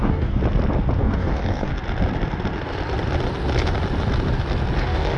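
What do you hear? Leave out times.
Heavy wind noise on a bike-mounted camera's microphone while cycling at racing speed, about 26 to 28 mph: a loud, steady, low rumble.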